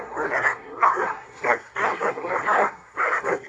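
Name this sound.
dog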